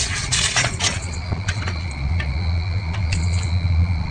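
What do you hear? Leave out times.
Crickets trilling steadily at a high pitch.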